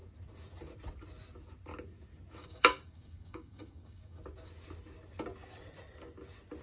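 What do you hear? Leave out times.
Hand screwdriver turning a stiff wood screw into the desk's wooden side: irregular creaking and scraping of the screw biting into the wood.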